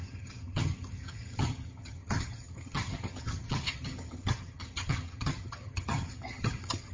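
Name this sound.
basketball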